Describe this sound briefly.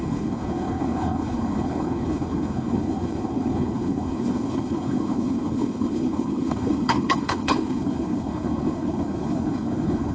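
Steel spatula striking a flat iron griddle.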